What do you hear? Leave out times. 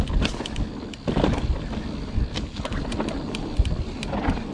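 Mountain bike ridden downhill on a rough dirt trail, heard from a bike-mounted action camera: tyres on dirt and the bike clattering and rattling over roots and bumps, irregularly.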